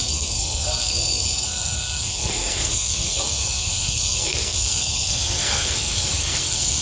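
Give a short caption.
Summer field ambience: insects keep up a steady high-pitched drone, over a low rumble.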